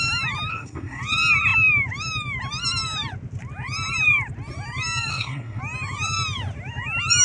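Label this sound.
kitten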